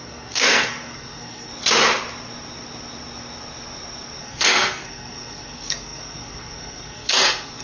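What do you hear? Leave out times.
Wooden semi-automatic rubber band hand gun's trigger and needle-hook mechanism snapping: four sharp wooden snaps.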